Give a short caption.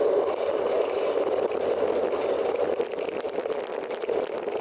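Steady rushing noise of riding a bicycle: wind over the bike-mounted camera and tyres rolling on asphalt, with no distinct events.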